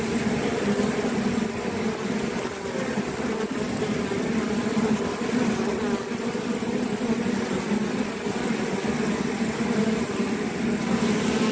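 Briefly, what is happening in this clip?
Honeybees buzzing at a hive entrance: a steady, dense low hum of many beating wings.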